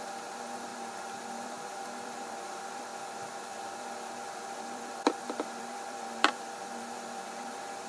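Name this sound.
eating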